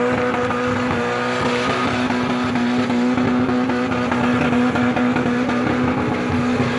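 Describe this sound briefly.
Car engine held at high, steady revs during a burnout, its rear tyres spinning on the pavement in clouds of smoke. The engine note stays at an almost constant pitch.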